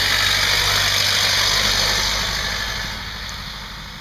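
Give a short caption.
Vintage cars driving past one after another.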